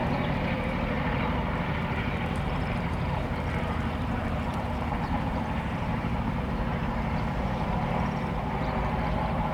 南太麻里橋, Taimali Township - On the river bank
On the river bank, Traffic sound, Bird cry, The cry of the crown, The distant train travels through
Zoom H2n MS+XY
1 April, 13:36